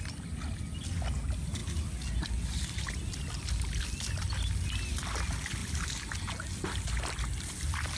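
Bare feet wading through shallow water in a flooded rice paddy: irregular splashes and sloshes with each step, over a steady low rumble. Faint short chirps sound in the background.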